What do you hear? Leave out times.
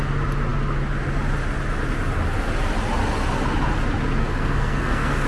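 Road traffic: a city bus driving past with a steady low engine hum over the hiss of passing cars.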